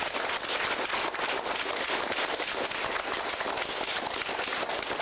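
Applause from a group of schoolchildren, many hands clapping together in a dense, steady patter.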